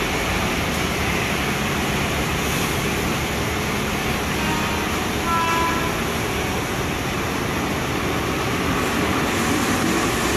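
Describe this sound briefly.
Electric commuter train pulling away from a station platform: a steady rumble of wheels on rails.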